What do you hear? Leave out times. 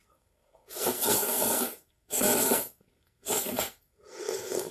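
A person slurping noodles.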